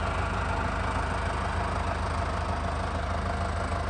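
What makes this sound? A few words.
tractor engine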